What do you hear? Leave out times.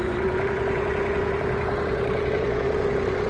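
Engine running steadily at idle.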